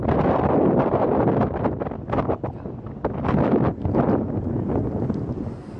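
Wind buffeting the camera microphone: a loud, gusty noise that swells and dips irregularly.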